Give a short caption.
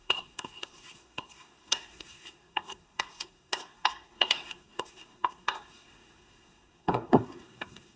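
Kitchen handling noises: a run of sharp clicks and knocks from a wooden spoon against a ceramic plate and a metal baking tin as egg batter is poured and spread.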